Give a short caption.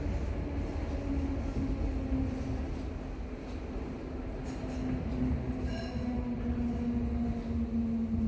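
Electric suburban train heard from inside the car: the traction motors whine in a steady falling pitch as the train slows, over a constant rumble of wheels on rails, with a few light clicks.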